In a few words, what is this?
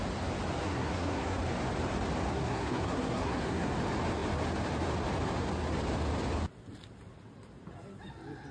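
stream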